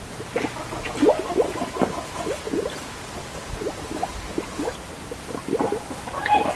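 A pig blowing bubbles in its water dish: quick, irregular bubbling and gurgling with its nose in the water.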